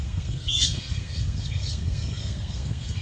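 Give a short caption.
Small birds chirping continuously.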